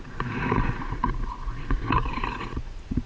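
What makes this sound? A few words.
penguin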